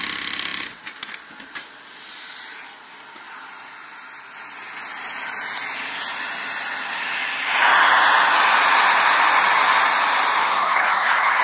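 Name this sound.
sewing machine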